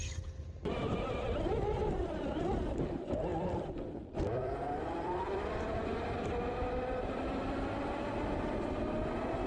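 Traxxas X-Maxx RC monster truck's brushless electric motor and drivetrain whining close up, the pitch rising and falling with the throttle, over a low rumble. The sound breaks off sharply about four seconds in, then the whine climbs and holds steady.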